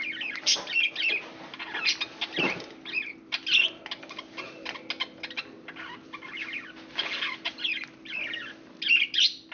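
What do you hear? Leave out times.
Budgerigars chattering and chirping without pause, a dense stream of short, quick chirps and squawks, over a steady low hum.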